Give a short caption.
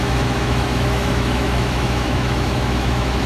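Steady street traffic noise, with the low, even hum of a vehicle engine running.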